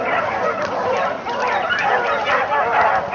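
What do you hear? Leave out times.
A pack of rabbit-hunting dogs baying, several voices overlapping in a steady chorus of short calls. This is the sound of hounds running a rabbit's trail.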